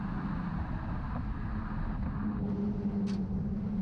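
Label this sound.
car exhaust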